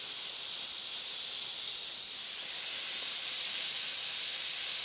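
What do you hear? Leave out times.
Safety valve on a small vertical steam boiler popped off, blowing steam in a steady, loud hiss.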